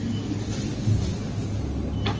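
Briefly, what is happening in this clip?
Steady low engine or motor hum.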